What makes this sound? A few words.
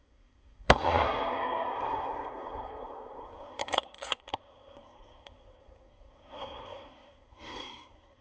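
rifle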